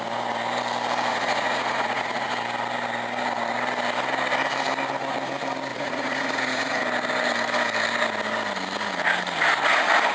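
Diesel pulling tractor's engine running hard at a steady high speed as it drags the weight sled. About seven and a half seconds in, the engine note falls in pitch as the engine slows under the load.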